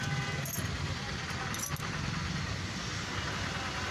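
Roadside traffic noise, with a vehicle engine running steadily close by and a couple of light clicks in the first two seconds.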